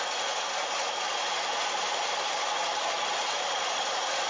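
A workshop machine running steadily with a loud, even rushing noise that does not change.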